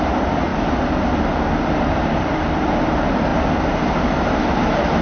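ChME3 shunting diesel locomotive, its six-cylinder diesel engine running steadily as it hauls freight wagons slowly toward the listener, the sound slowly growing louder as it approaches.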